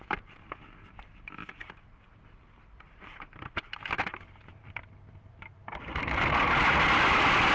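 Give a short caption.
Vintage all-metal clockwork motor of a toy bus running as its spring unwinds, picked up by a mini camera riding inside the toy.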